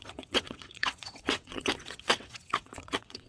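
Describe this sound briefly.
Close-miked chewing of Japanese (Yesso) scallop meat: a dense run of quick mouth clicks and crunches.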